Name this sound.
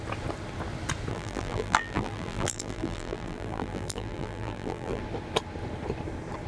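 eating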